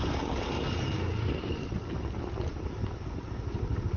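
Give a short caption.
Motorcycle engine running while riding, with wind and road noise on the microphone.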